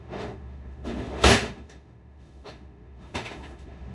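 Steel jaws of a homemade gas-spring vise knocking against a flat metal workpiece as it is set between them and clamped, a few hard clacks with the loudest about one and a half seconds in.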